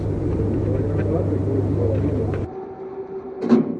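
Steady low engine hum from the rocket's rollout train, with voices wavering over it. About two-thirds of the way in the sound drops abruptly to a quieter background, and near the end there is one short, sharp noise.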